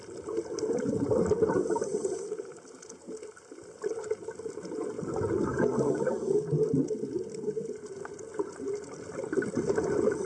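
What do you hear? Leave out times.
Scuba divers breathing through their regulators underwater.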